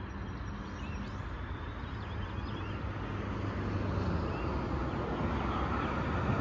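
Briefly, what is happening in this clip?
Steady outdoor background noise with distant road traffic.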